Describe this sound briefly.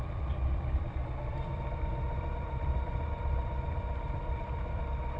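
Cessna 182's piston engine idling and its propeller turning, heard inside the cockpit during the landing rollout and taxi, a steady low drone with some slowly sliding tones.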